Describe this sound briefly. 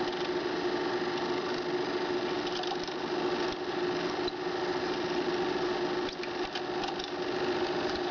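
Silma Alfa 07 Super 8 film projector running, its motor and film transport giving a steady mechanical whirr with a steady hum as it feeds film through to the take-up reel.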